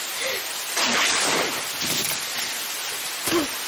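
Steady rain hiss, with a few short grunting vocal sounds and one sharp knock about two seconds in.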